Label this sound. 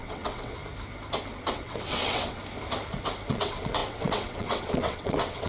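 grass applicator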